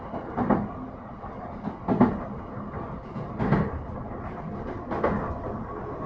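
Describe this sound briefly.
Running sound from inside a JR East E131 series 1000 electric commuter train on the move.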